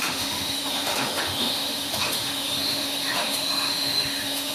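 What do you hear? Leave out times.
Truck-repair workshop noise.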